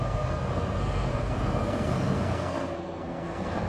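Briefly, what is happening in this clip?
DRS freight locomotive and intermodal container train passing.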